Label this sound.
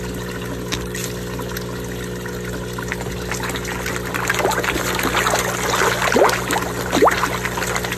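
koi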